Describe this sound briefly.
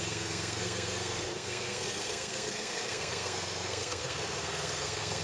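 Motorcycle engine running while riding at road speed, its pitch drifting gently up and down, under steady wind and road noise on the handlebar-mounted camera.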